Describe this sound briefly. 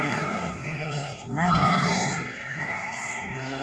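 A mixed flock of sheep and goats bleating, with several calls overlapping and following one another.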